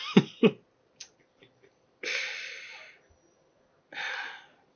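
A man gives a few short voiced huffs, like a chuckle, then two long breathy exhales, like sighs, about two and four seconds in.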